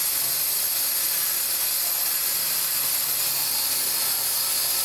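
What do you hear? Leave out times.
Prefilled syringe filling machine running, a steady high hiss over the noise of its mechanism.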